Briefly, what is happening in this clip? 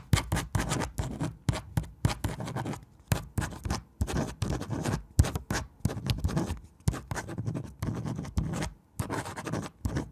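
Pencil scratching across paper in quick, irregular strokes, as in drawing or writing, with a few brief pauses.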